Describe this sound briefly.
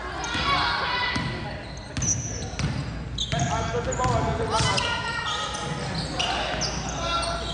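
A basketball dribbled and bouncing on a hardwood gym floor during a game, among voices shouting from players, coaches and spectators, all echoing in a large sports hall.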